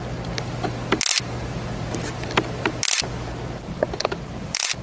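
Three camera shutter clicks, about two seconds apart, over a low steady hum.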